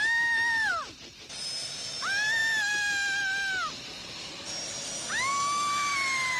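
A woman screaming three times, each long high scream lasting about a second and a half, over a steady high hissing whine.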